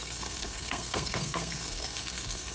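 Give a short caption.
Salmon fillets sizzling steadily in a nonstick frying pan.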